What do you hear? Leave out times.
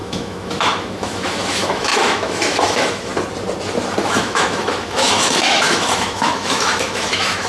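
Irregular clinks and clatters of hard objects being handled.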